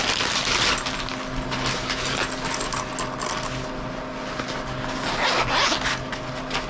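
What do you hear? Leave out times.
Plastic packaging rustling as a fabric cord storage bag is handled.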